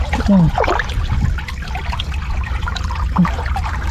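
Muddy floodwater trickling and splashing around rocks as a hand stirs in it, over a steady low rumble. A few short voice sounds stand out, about half a second in and again past three seconds.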